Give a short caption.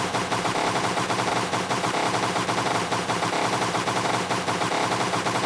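Speedcore track: distorted kick drums hammered at extreme tempo, around 666 beats per minute, so fast they run together into a continuous rattle over sustained distorted tones.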